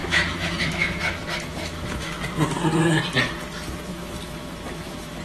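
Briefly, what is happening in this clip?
Mother dog whining, two short cries whose pitch bends up and down, wanting back into the pen with her puppies.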